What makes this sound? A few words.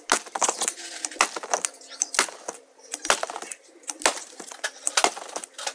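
bottle cap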